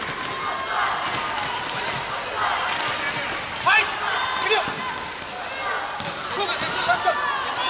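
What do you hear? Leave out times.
Taekwondo fighters' feet stepping and stamping on the competition mat, with kicks thudding on the body protectors.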